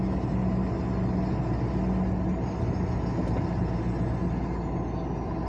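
A car being driven along a highway: steady engine hum and road noise.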